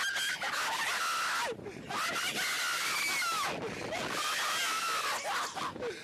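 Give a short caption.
A man and a woman screaming on a spinning thrill ride: long, drawn-out screams with short breaks between them.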